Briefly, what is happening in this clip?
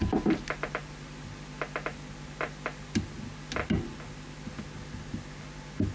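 Scattered light clicks and knocks from a trimming tool and fingers working inside an open CB radio's chassis while a preset potentiometer is adjusted.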